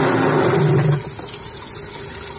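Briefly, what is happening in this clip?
Yardbird drum chicken plucker running, its spinning plate tumbling a scalded chicken against the rubber fingers in a wash of water.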